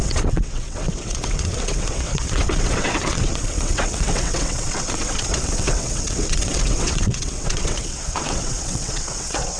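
Mountain bike ridden fast down a dirt trail, heard from a camera on the rider or bike: tyres crunching over dirt and the bike rattling, with sharp knocks over bumps, strongest about half a second in and again past seven seconds, under a steady hiss.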